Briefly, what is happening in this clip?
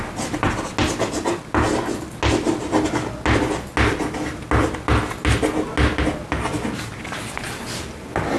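Chalk writing on a chalkboard: a quick run of short taps and scratches as capital letters are stroked out.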